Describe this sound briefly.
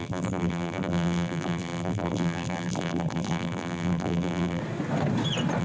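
Industrial twin-shaft shredder running, its toothed cutter discs crunching through a crumbly white block. Many sharp cracks sound over a steady low machine hum.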